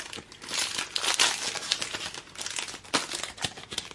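Foil trading-card booster pack wrapper crinkling as it is handled and opened by hand, a dense run of crackles that is thickest in the first second and a half.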